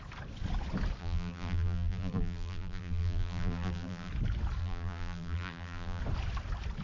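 Hawaiian outrigger canoe under paddle: the crew's paddle blades catch and pull through the water in repeated splashes over the rush of water along the hull. Wind rumbles on the microphone.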